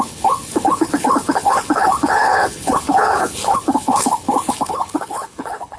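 White-breasted waterhen calls: a fast run of short croaking notes, several a second, with two harsher, longer notes in the middle.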